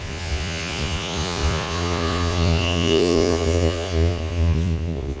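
A car driving past close by, its engine hum swelling over a few seconds and then falling away near the end.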